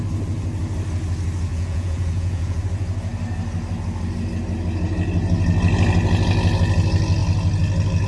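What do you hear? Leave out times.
Ram 1500's Hemi V8, fitted with a new aftermarket Greene Racing camshaft, idling steadily at the exhaust tip.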